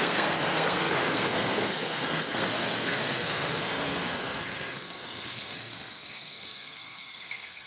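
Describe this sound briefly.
EP07 electric locomotive and its passenger coaches rolling into the station along the platform, wheels running over the rail joints.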